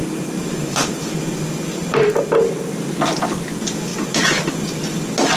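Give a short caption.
A spatula stirring and scraping stir-fried broccoli and vegetables in a wok, with scattered sharp knocks of the spatula against the pan.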